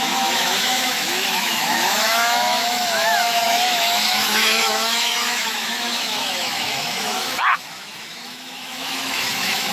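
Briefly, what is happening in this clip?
Several chainsaws revving together, their engine notes rising and falling over one another.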